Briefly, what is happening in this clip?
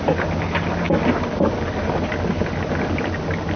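A litter of puppies eating dry kibble together from one bowl: faint steady crunching, lapping and scrabbling, broken by a few sharp clicks and knocks.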